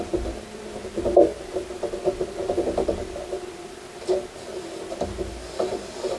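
Soft knocks and taps of thin wooden template strips being laid and shifted on MDF sheets, with one sharper knock about one and a half seconds in, over a faint steady hum.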